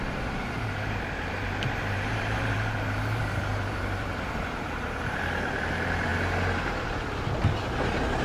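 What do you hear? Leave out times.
Minibus engines running at low speed, a steady low hum.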